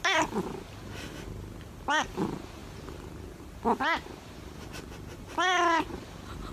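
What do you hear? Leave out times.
House cat meowing repeatedly.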